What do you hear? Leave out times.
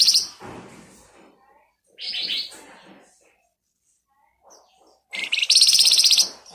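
Flamboyan (Horsfield's babbler) singing in a rapid rattling chatter.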